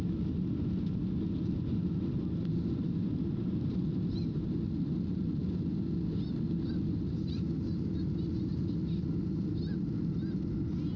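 Boeing 737-800 jet engines at takeoff thrust, heard inside the passenger cabin as a loud, steady low rumble while the airliner speeds down the runway and lifts off.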